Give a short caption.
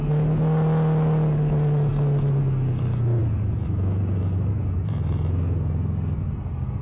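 Side-by-side UTV engine heard from inside the cab at trail speed.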